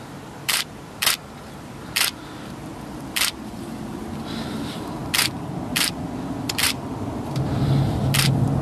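Rapid camera shutter clicks, about ten at uneven intervals, over the drone of a Lockheed Martin C-130J Super Hercules's four turboprop engines coming in to land. The engine drone grows steadily louder and is loudest near the end as the aircraft reaches the runway.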